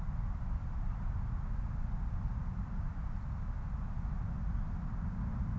Moorlinse, Berlin Buch - near the pond, ambience
12:19 Moorlinse, Berlin Buch